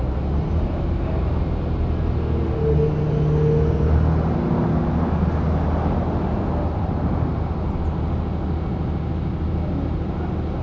berlin: manitiusstraße - the city, the country & me: demolition of a supermarket
grab excavator demolishes the roof of a supermarket
the city, the country & me: january 23, 2012